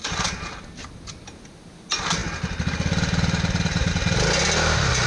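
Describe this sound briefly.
A string of short knocks and rattles.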